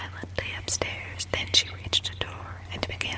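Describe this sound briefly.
A person reading a story aloud in a whisper, with sharp sibilants and small mouth clicks, over a steady low hum.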